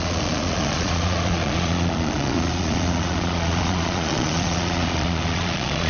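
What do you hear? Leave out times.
Griffon 12000TD hovercraft running close by as it comes ashore: a steady rush from its twin ducted propellers and fans.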